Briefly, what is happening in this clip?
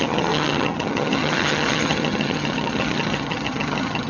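Several two-stroke scooter engines idling.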